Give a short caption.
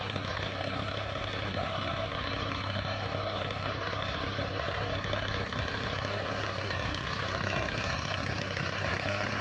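Ghazi farm tractor's diesel engine running steadily under load as it drags a cultivator through a flooded paddy field for puddling.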